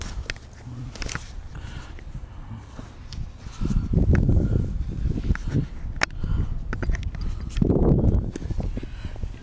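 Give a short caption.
Handling noise from a body-worn camera: low rumbling swells as it rubs and bumps against clothing while the wearer moves, with scattered sharp clicks and knocks between them.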